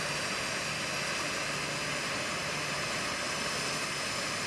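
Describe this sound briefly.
Boeing 737-800's CFM56-7B turbofan engine idling on the ground, a loud steady rush with a high whine that holds constant.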